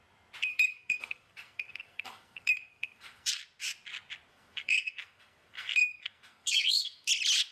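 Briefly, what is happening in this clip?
Budgerigar imitating a ringing bell.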